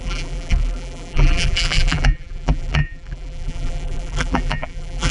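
Handling noise on a watchmaker's bench: a string of sharp clicks and knocks, a few with a short metallic ping, between dull low thumps near the start and near the end.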